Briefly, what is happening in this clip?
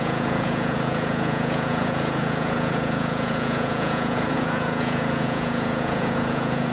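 Ride-on miniature live-steam train running along the track, heard from a car of the train.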